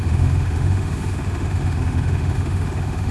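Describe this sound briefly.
Diesel engines of a farm tractor and a JCB backhoe loader running steadily as the tractor is pulled out of the mud.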